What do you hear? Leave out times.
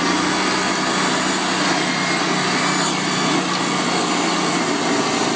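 Vermeer SC252 stump grinder running steadily under load, its carbide-toothed cutter wheel grinding tree roots and soil into chips.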